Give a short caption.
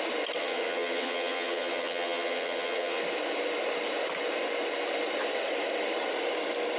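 Spicy webfoot octopus and pork belly stir-fry sizzling steadily in a nonstick pan, over a steady hum.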